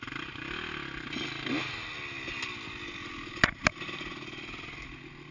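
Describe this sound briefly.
Several dirt bike engines idling.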